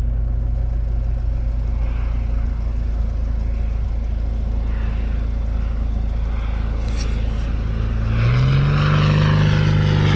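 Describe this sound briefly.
1959 Cessna 172 single-engine propeller plane flying low past.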